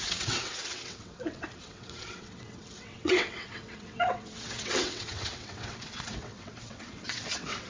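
Plastic bag crinkling as a pet rat scurries with the bag caught around its body, fading after the first second into scattered soft rustles. One short, sharp sound about three seconds in is the loudest thing.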